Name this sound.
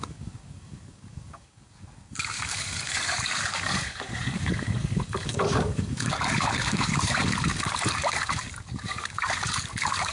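water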